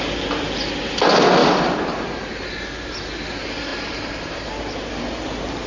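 A single loud slam about a second in, dying away over about half a second, like a heavy door being shut. Otherwise a steady low background hiss.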